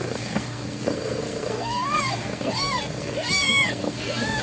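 Newborn kittens mewing: about four high, thin cries, one after another, starting about two seconds in, each rising and then falling in pitch, over a faint steady low hum.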